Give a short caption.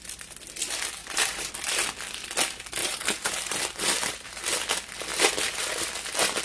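Clear plastic packaging crinkling as small bags of rhinestone diamond-painting drills are pulled from their plastic sleeve and handled.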